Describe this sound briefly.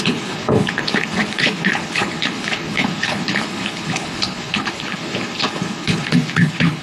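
A plastic squeeze bottle of polishing cream being handled and tipped over a foam polishing pad: a run of irregular small clicks and taps.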